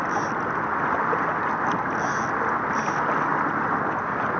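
Steady rush of wind on the microphone and water noise aboard a small boat, with a few short, faint high-pitched chirps scattered through.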